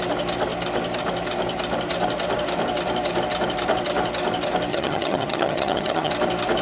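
Sewing machine running at a steady speed, stitching with a fast, even ticking, then stopping suddenly near the end.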